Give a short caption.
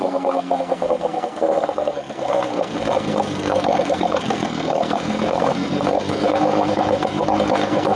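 6 hp Johnson CD-24D two-stroke outboard running with its lower unit in a water test tank.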